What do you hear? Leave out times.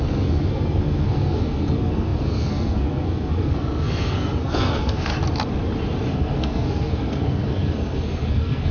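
Loaded coal hopper cars of a freight train rolling past: a steady low rumble of steel wheels on the rails.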